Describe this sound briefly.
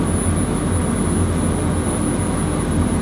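Laser cutting machine running while it cuts paper.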